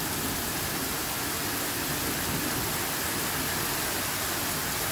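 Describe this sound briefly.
Heavy rain pouring steadily, an even hiss with no letup.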